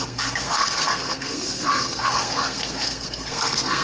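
Silicone spoon stirring and scraping chopped onions around a skillet of hot broth, in short irregular strokes over a steady sizzle from the pan.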